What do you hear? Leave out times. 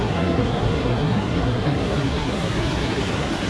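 Whitewater rapids rushing over rocks: a loud, steady rush of churning water.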